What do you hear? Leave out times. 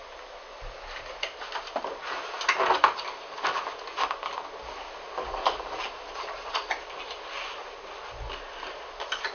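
Handling sounds: light clicks, taps and rustles as cards are slid into the slots of a leather passport case and a passport is set into it on a wooden table.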